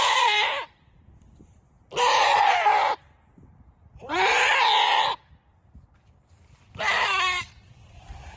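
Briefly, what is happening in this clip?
A doe goat in labor bleating loudly over and over.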